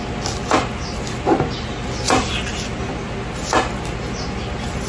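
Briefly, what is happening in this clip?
Ceramic knife slicing a red onion on a plastic cutting board: irregular sharp knocks of the blade hitting the board, often in quick runs of several cuts, with pauses between.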